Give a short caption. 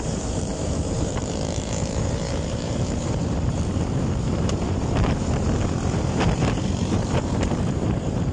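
Heavy wind noise buffeting the microphone of a camera on a moving motorcycle, over the engines of a group of motorcycles cruising.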